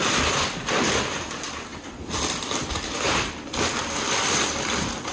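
Gift wrapping crinkling and rustling in irregular bursts as a present is unwrapped.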